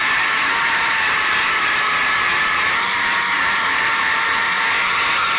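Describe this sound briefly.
Small handheld rotary sander with an abrasive disc running against a copper-plated brass radiator shell.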